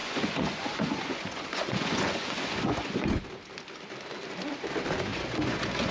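Heavy rain falling, with many separate drop hits close by and a louder thump about three seconds in.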